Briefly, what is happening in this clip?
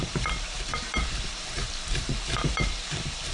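A knife scraping fresh sweet corn off the cob to draw out the milk.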